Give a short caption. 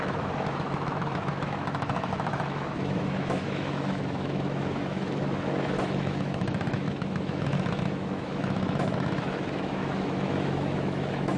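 AH-64 Apache attack helicopters flying overhead: a steady rotor and engine drone.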